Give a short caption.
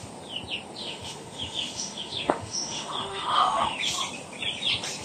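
Small birds chirping in short, high notes throughout.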